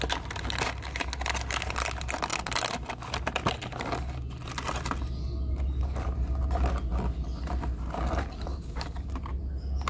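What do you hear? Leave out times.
Cardboard box and plastic packaging being handled and opened: irregular crinkling and rustling with scattered small taps and clicks, over a low steady rumble.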